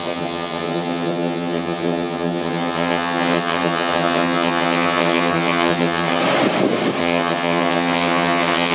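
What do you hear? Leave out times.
Northern Class 158 diesel multiple unit pulling away from the platform. Its underfloor diesel engines build up in loudness.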